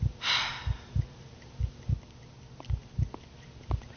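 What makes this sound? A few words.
heartbeat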